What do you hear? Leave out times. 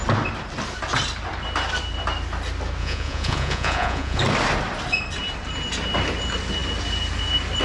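Low, steady drone of a semi-truck's diesel engine and road noise heard inside the cab, with a few knocks and rattles.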